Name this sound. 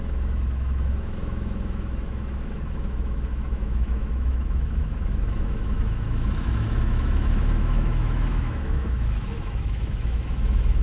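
vehicle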